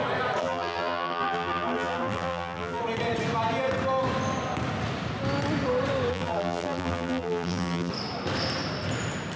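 A basketball bounces repeatedly on a wooden gym floor as a player dribbles it, under voices talking and calling out.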